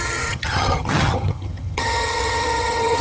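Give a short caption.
Power drill with a driver bit driving a wood screw through a steel hinge into wood.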